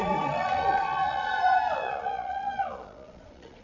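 A single voice singing a few held notes that slide downward, dying away about three seconds in, then a quiet hall background.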